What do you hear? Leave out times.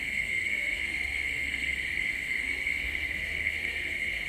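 Night chorus of crickets and other insects, a steady high-pitched trilling that does not let up.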